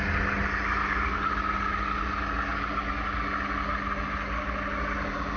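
Reneka espresso machine's automatic steam wand frothing milk while the machine extracts a double shot: a steady steam hiss over a low machine hum.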